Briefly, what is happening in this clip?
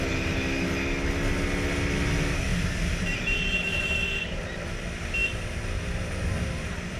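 Motorcycle engine running under way with wind rushing over the microphone.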